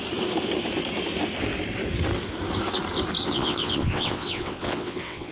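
Footsteps crunching unevenly along a dirt track. About halfway through, a bird gives a quick run of high chirps.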